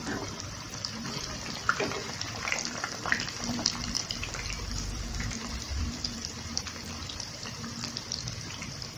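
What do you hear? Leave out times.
Whole potatoes deep-frying in hot oil in a kadhai: a steady, high, crackling sizzle that grows as more potatoes go in. Several sudden knocks or splashes are heard as they are added.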